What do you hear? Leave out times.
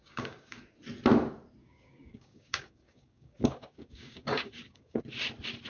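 Irregular handling noises from a silicone ice-pop mould in a plastic frame: plastic clicks, knocks and rubbing as the mould is opened and the frozen ice pops are pulled out and set down.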